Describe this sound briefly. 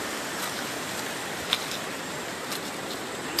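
Steady rushing of flowing river water over a pebble riverbed.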